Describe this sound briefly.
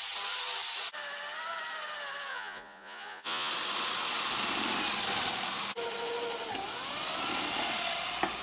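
Electric drill mounted in a drill stand boring holes through flat steel bar, its pitch wavering up and down as the bit cuts. The sound changes abruptly several times between short takes of drilling.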